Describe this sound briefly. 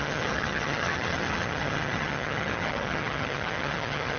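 Rough ocean surf breaking and washing up the beach, a steady wash of noise, with some low wind rumble on the microphone.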